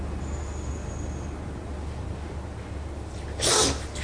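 A tearful woman sniffs once, sharply, near the end, over a faint low steady hum.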